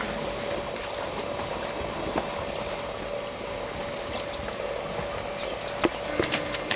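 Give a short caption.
Steady chorus of insects: a continuous high-pitched drone that swells and eases slightly, over a fainter steady lower tone.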